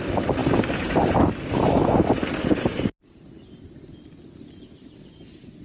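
Loud, gusting wind noise on the microphone for about three seconds, cutting off abruptly. Then a much quieter outdoor ambience of low wind rumble with faint bird chirps.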